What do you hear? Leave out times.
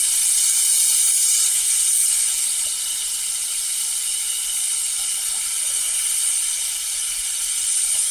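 Steady hiss of steam from the small tank locomotive No. 2138 'Swordfish'.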